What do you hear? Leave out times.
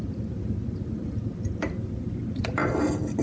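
Plastic stirrer clinking and scraping against a glass beaker while stirring wet, fine-grained clay to work water down into it.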